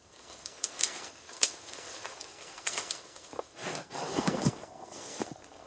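Branches and twigs rustling, cracking and snapping, and rubber boots scraping on bark, as a man climbs a leaning wind-thrown tree trunk. A louder, heavier scrape and thump comes about three and a half to four and a half seconds in as his body slides down along the trunk.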